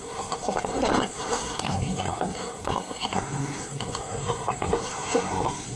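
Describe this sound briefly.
Boston terrier puppy mouthing and chewing a tennis ball and a squeaky toy close to the microphone: irregular wet clicks, knocks and bumps.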